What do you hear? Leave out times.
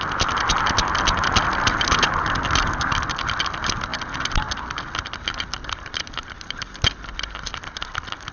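Rattling and knocking from a camera worn by a dog as the dog moves.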